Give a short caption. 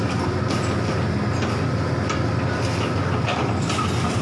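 Hitachi hydraulic excavator's diesel engine running steadily under load, with cracking and clattering of brick and concrete rubble as the bucket works through the debris.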